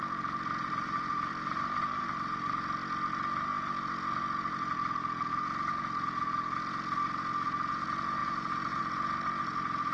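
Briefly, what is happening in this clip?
Mini quad's small single-cylinder petrol engine idling steadily at an even pitch.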